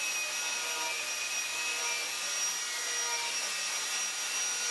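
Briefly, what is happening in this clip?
Handheld rotary carving tool with a cone-shaped burr grinding wood: a steady high whine with a lower tone that wavers a little, over the rough rasp of the burr cutting.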